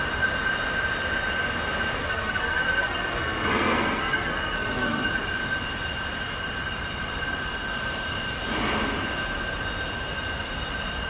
Place des Hauts-Fourneaux
Cockerill-Sambre, Ougrée, blast furnace, pelleting plant, diesel locomotive. Zoom H2 and OKM ear mics.